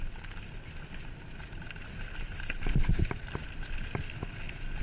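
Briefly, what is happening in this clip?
Mountain bike riding fast down a gravel forest track: the tyres rolling over loose stones and the bike rattling with many small knocks.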